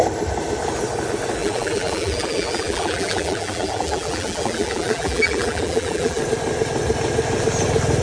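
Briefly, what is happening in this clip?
Radio-controlled Hino 500 model truck running under load.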